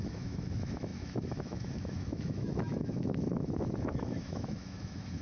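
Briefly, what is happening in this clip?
Steady, loud rumbling noise of wind buffeting the microphone, mixed with the noise of a large building fire burning, with irregular crackle throughout.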